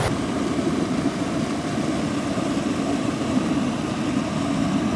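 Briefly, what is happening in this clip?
Waterfall cascades, water rushing in a steady noise.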